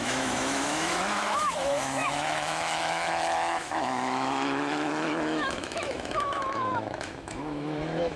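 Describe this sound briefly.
Rally car engines on a gravel stage.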